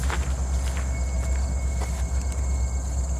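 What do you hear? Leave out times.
A steady, high-pitched chorus of insects, such as crickets, calling in summer grass, over a steady low rumble.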